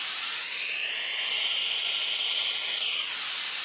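Steady noise like white noise from a studio loudspeaker, picked up by a microphone. From about half a second in until near the end, comb-filter notches sweep down and back up through it, a slightly louder sweeping whoosh. It is an acoustically caused comb filter: the time delay of a sound reflection is mixed with the direct sound.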